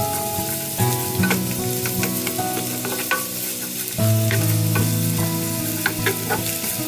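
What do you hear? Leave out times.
Julienned carrots sizzling in oil in a nonstick frying pan, stirred with a wooden spatula that scrapes and clicks against the pan.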